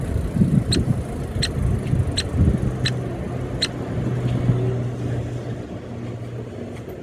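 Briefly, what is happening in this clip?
Nuttall's woodpecker nestling calling from its nest cavity.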